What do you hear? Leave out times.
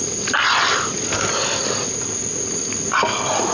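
Steady high-pitched insect trilling, with scattered short clicks and knocks of a knife cutting limes on a wooden board.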